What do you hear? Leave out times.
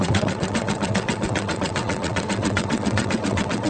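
Embroidery machine stitching at a rapid, even rate, sewing the outline that runs all the way around an in-the-hoop stuffed toy.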